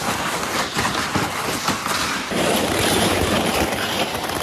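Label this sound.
footsteps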